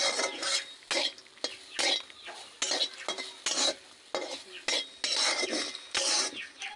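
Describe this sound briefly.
Food sizzling in hot oil in an aluminium kadai.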